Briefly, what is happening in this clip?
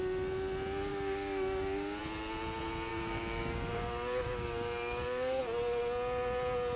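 A 2017 Yamaha YZF-R6's 600 cc inline-four engine at high revs under race riding, its pitch stepping up and down several times with gear changes. A steady rush of wind runs underneath.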